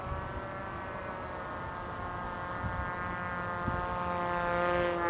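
Radio-controlled Mini Pop model aeroplane's motor whining in flight. It grows louder, and its pitch drops as it passes by about five seconds in.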